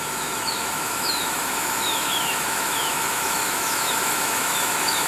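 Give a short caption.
Transit buses running at a stop with a steady engine whine.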